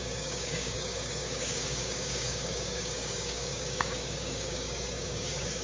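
Vegetables sizzling in a hot frying pan as they are turned with metal tongs: a steady hiss, with one light click about four seconds in.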